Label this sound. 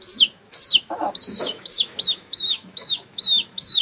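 chick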